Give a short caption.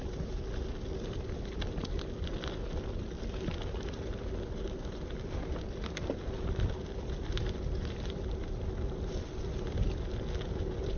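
Bicycle tyres rolling over a dirt track covered in fallen leaves, with leaves and twigs crackling under the wheels and small knocks and rattles from the bike. A low rumble of wind on the microphone and a faint steady hum run underneath.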